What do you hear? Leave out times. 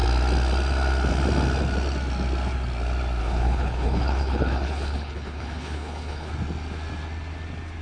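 John Deere 670G motor grader's diesel engine running steadily as the grader drives past.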